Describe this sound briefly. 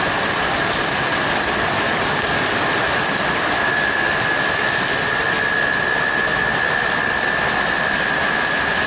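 Steady high humming of cicadas, one unbroken tone, over rain falling on leaves and wet paving with scattered raindrop ticks.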